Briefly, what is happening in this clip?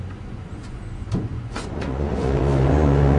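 Gondola lift machinery: a couple of sharp clacks.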